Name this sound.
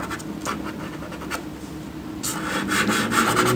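pastel rubbing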